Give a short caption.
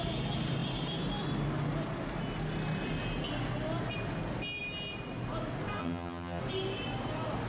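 City street sounds: traffic noise with short car-horn toots and people's voices.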